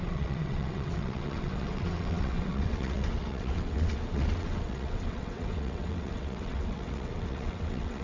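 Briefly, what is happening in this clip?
Scania K340EB4 coach with Irizar PB body heard from inside the cabin while under way: steady engine and road noise. Several thumps and rattles cut through it.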